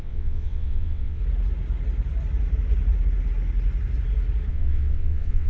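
Low, steady rumble of a ferry's engines heard from the open deck, with wind buffeting the microphone.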